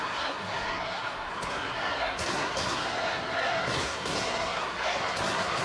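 Scattered sharp thuds and slaps echo through a large sports hall over a murmur of distant voices.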